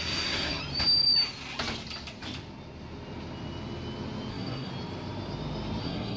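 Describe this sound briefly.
Volvo 7700 city bus heard from inside the cabin, its engine and drivetrain running steadily under way with a faint high whine that rises and falls.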